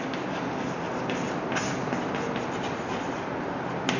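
Chalk scratching and tapping on a chalkboard as letters are written, quiet, with one sharper tap near the end.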